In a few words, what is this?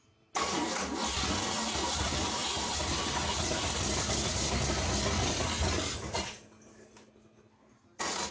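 car engine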